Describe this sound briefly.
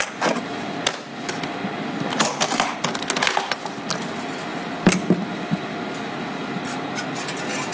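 Hard-shell guitar case being opened and handled on pavement: a run of sharp clicks and knocks from its metal latches and lid.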